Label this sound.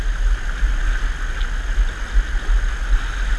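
river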